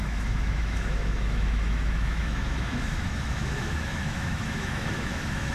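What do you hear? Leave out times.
Heavy truck's diesel engine running, heard from inside the cab while the truck creeps along with a long trailer.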